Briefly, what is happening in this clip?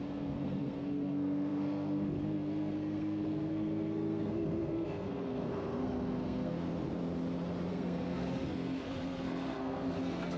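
Turbocharged MK4 Toyota Supra's inline-six pulling up through the gears, heard from inside the car.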